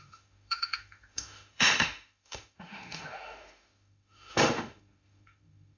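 Glass bottle and shot glass clinking and knocking as a shot is poured and handled: a string of sharp knocks, the loudest about one and a half seconds in and another near the end.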